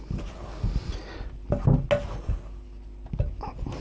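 Spoon stirring flour and milk into a stiff dough in a bowl: soft scraping, with a couple of sharp knocks of the spoon against the bowl about two seconds in.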